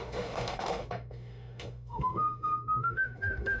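Clear plastic blister packaging crinkling and clicking as it is handled. About halfway through, a man starts whistling a tune whose notes climb step by step, while the plastic goes on clicking.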